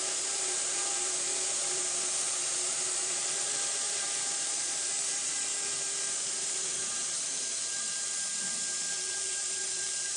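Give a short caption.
CNC router's spindle running steadily while its bit carves a relief pattern into a wood panel: a constant high hiss and whine, with a lower hum that wanders slightly in pitch as the head moves.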